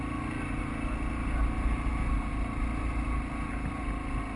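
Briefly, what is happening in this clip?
ATV engine running steadily as it pulls uphill.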